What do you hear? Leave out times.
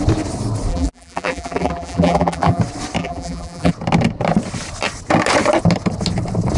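Irregular sharp clicks and clatter of plastic fasteners being prised out with a screwdriver and the plastic engine undercover of a Mazda CX-5 being handled as it comes off.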